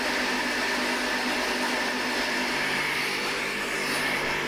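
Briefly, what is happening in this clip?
Ninja Smart Screen blender motor starting up and running steadily, whirring as it blends a thick mayonnaise emulsion after a spoonful of water has been added.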